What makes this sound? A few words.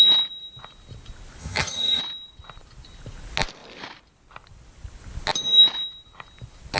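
handgun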